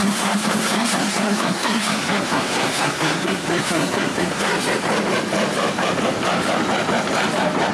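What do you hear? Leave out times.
BR Standard Class 5 4-6-0 No. 73129, the Caprotti valve-gear engine, starting away hard with a train: a loud, evenly spaced exhaust beat that comes faster and blurs into a continuous sound, with coach wheels clicking over the rail joints as the train passes.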